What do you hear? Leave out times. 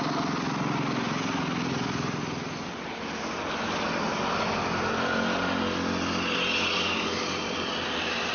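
A Boeing 787-8 Dreamliner taxiing at low thrust, a steady jet noise mixed with road traffic.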